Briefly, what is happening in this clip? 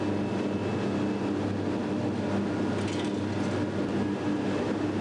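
Steady loud industrial hum of a steel mill's ladle furnace area.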